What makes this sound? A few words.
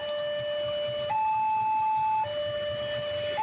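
level crossing alarm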